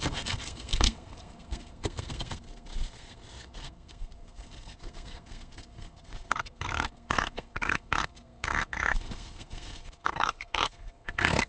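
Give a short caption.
Hand rubbing strokes on parts of a rusted revolver.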